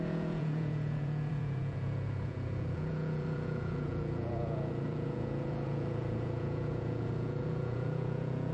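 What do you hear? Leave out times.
Yamaha YZF-R3's parallel-twin engine running through an Akrapovic full-system exhaust while riding, holding steady revs.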